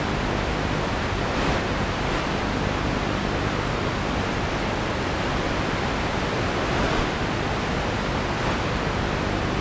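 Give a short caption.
Steady static hiss from a spy camera's audio feed, too fuzzy to carry any real sound.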